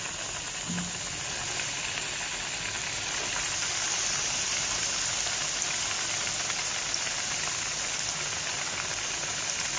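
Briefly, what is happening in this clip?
Chakli dough spirals deep-frying in hot oil.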